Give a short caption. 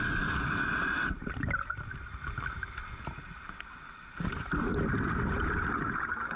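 Scuba diver breathing through a regulator underwater.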